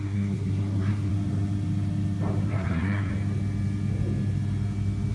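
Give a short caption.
A steady low hum runs throughout.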